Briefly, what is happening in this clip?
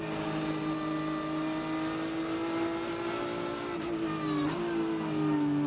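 Porsche 991.2 GT3 Cup race car's flat-six engine heard from inside the cockpit under hard running. Its pitch climbs and sags with speed.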